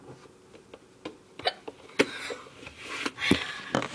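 Handling noise from a phone camera being picked up and moved: scattered clicks and knocks with some rustling, louder in the second half.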